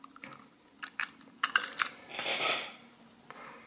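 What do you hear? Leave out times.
Handling sounds from a disassembled lock cylinder and its small parts.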